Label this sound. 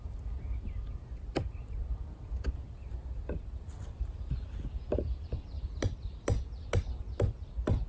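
wood chopping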